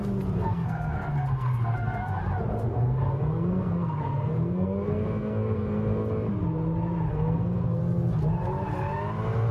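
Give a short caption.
Drift cars, a Nissan Silvia S15 among them, with engines revving up and down hard through the slides and tyres screeching.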